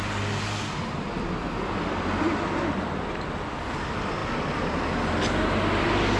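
Road traffic on a city street: a steady rumble of car engines and tyres, growing a little louder near the end.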